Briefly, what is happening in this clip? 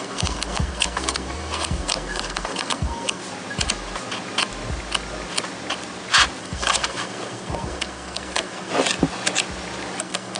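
Paper pages of a paperback manga volume being handled and turned close to the microphone: a run of small crisp clicks and taps.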